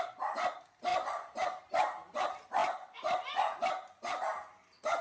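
A small dog yapping over and over in a steady run of short, high-pitched barks, about three a second.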